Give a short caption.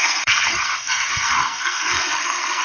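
Hand milking of a cow.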